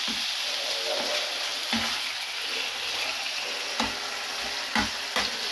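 Diced raw chicken sizzling in a hot frying pan while a wooden spatula stirs it, with a few knocks of the spatula against the pan. The loudest knock comes about five seconds in.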